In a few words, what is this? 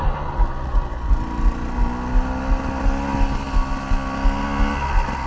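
dirt bike engine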